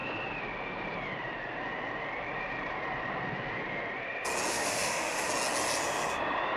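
Tornado wind blowing hard: a steady rushing noise with a high whistle that wavers slowly up and down. About four seconds in, the hiss turns louder and brighter.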